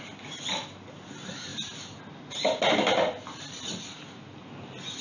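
Servo motors of a Bioloid-kit robot arm whirring in three short bursts as the arm moves, with a sharp knock about two and a half seconds in that is the loudest sound.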